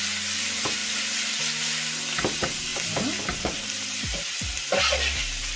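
Chicken pieces frying in curry powder in a pan, sizzling steadily, with several short clinks and knocks around the middle.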